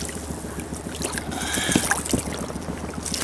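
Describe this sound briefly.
A hooked lenok splashing and thrashing at the surface right beside an inflatable PVC boat as it is lifted in by hand, with water slapping and lapping against the hull.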